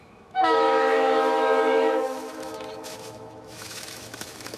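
Diesel locomotive air horn on an approaching train sounding one long chord of several notes for about a second and a half, then cutting off with a short echo, followed by a fainter rumble from the train.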